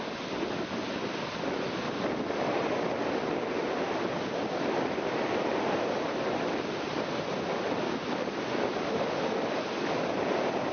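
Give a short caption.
Ocean surf: waves breaking and whitewater rushing in a steady wash, with wind buffeting the microphone.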